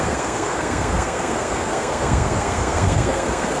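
Steady rush of flowing river water, with low wind buffets on the microphone.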